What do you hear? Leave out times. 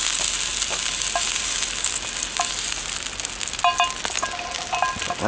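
Scallops sizzling in a hot frying pan as they are lifted out with a spatula.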